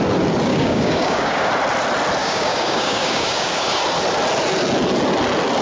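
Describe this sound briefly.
Mirage-type delta-wing fighter's jet engine running as the aircraft taxis.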